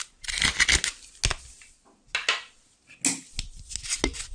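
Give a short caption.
A tool scraping and crumbling pressed eyeshadow out of a plastic makeup palette, a dense run of quick dry scratches and clicks.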